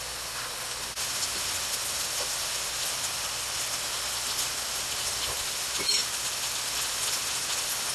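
Potato pancakes frying in oil in a frying pan, a steady faint sizzle. One sharp tap about six seconds in.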